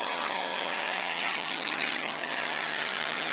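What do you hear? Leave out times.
Several racing ATV (quad) engines running hard on a dirt flat track, their pitches rising and falling as they rev.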